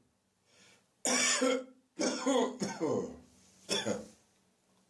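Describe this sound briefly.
A person coughing harshly and clearing the throat again and again, in bouts of short, loud coughs with brief pauses between them: a persistent morning cough that refuses to go away.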